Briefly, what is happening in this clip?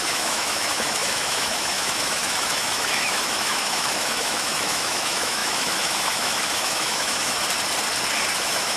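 Steady rush of running water, even throughout, with a thin steady high tone above it and a few faint short chirps.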